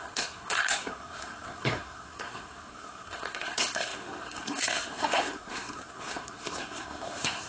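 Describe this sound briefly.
Hands handling a dry instant ramen noodle block against a ceramic bowl and crinkling the cup's packaging and a plastic soup base packet: irregular clicks, taps and rustles.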